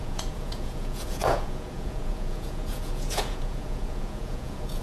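Kitchen knife thinly slicing a tomato on a plastic cutting board: several short, sharp knocks of the blade meeting the board, the loudest about one and a half seconds in.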